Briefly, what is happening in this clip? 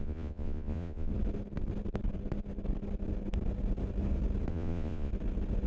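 TVS Apache RR310's single-cylinder engine running steadily at highway cruising speed, a constant drone with a steady hum, with scattered sharp clicks over it.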